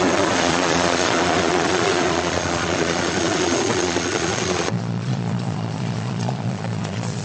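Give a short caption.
Gunfire from rifles firing blanks on a film set.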